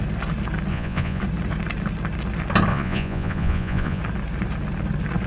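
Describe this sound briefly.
Soup boiling hard in an earthenware ttukbaegi pot, a steady crackle of popping bubbles.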